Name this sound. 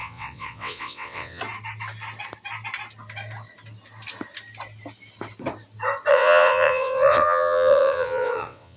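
rooster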